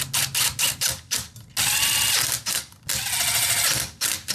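Cordless DeWalt impact driver running in short bursts, driving the screws of the top cap on a Hitachi NV45AB2 coil roofing nailer, with sharp clicks between the bursts.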